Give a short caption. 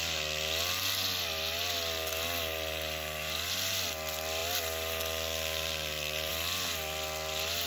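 Oleo-Mac BC 530 T two-stroke brushcutter running at high revs while cutting dry grass, its engine pitch sagging and recovering again and again as the cutting head meets the grass.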